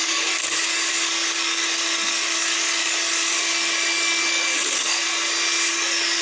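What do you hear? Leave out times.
Electric hand mixer running steadily with its beaters in a bowl of creamy mixture, a constant motor whine, with a few brief clicks along the way.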